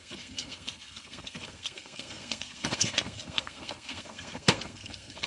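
A scouring pad scrubbing a plastic headlamp lens coated in wet toothpaste and baking-soda paste: irregular rubbing strokes with scattered ticks, and a sharp knock about three-quarters of the way through.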